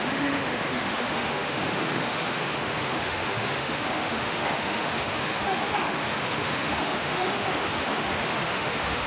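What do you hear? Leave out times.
Steady monsoon rain falling on trees and puddled ground, with runoff from a roof edge splashing into a puddle.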